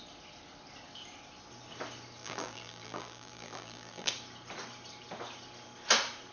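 Footsteps on a hardwood floor, a few each second, walking away, over a faint steady hum. About six seconds in there is one sharper, louder click as he reaches the door.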